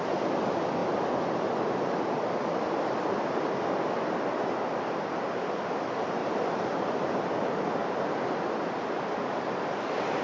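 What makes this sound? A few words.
ocean waves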